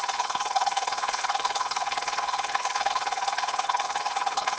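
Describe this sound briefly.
Toy live-steam stationary engines with oscillating cylinders running steadily: a fast, even chuffing clatter with a steam hiss.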